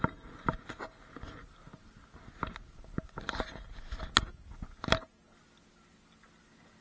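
Knocks and scrapes of someone shifting about and handling gear in a small riveted metal fishing boat: about a dozen sharp, irregular knocks over five seconds, stopping near the end.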